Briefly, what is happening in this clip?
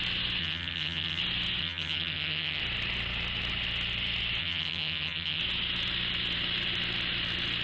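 Piper PA-38 Tomahawk's four-cylinder Lycoming engine and propeller running steadily, heard loud from inside the cabin during the descent to land.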